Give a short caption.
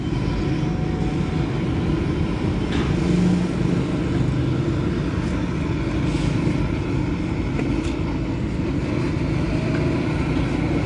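An engine running steadily at low speed, an even low drone, with a few faint clicks over it.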